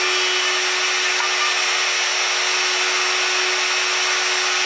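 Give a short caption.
Router mounted under a router table, running steadily at high speed with a constant whine while box joints are cut on a box-joint jig.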